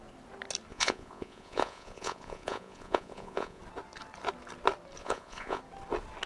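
Close-miked chewing of a mouthful of spicy smoked beef (sei sapi) and rice, with crisp, irregular crunches about twice a second.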